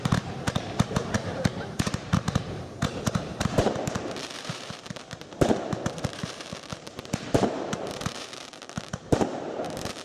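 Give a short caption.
Professional fireworks display: a dense, continuous barrage of crackling and bangs from ground fountains, rising comets and aerial shells.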